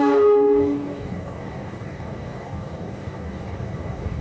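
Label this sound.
locomotive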